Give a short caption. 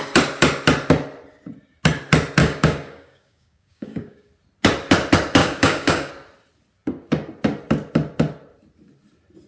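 Hammer beating on a scrap wood block held against wooden crown molding, knocking the loose molding down into line.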